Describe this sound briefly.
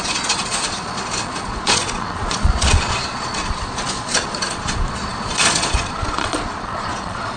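Thin split-bamboo strips clicking and rustling as they are woven by hand, with irregular light ticks and taps as strips are lifted, threaded through and pressed together.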